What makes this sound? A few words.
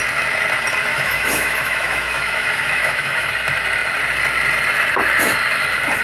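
coffee grinder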